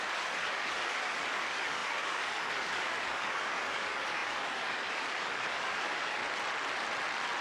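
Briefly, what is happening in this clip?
Studio audience applauding steadily throughout, with no break.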